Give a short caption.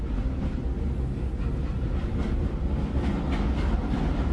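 Train running along the track: a steady low rumble with some rattling of wheels and carriages.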